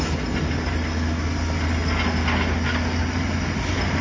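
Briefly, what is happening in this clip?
John Deere 870G motor grader's diesel engine running with a steady low rumble while its plow blades scrape snow and ice off the road.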